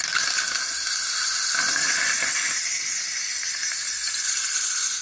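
A wooden toothpick wrapped in PTFE sheet burning fiercely in liquid oxygen: a steady loud hiss and sizzle that starts suddenly just after the start and cuts off about five seconds in as the flame goes out. The burning decomposes some of the PTFE without setting it alight.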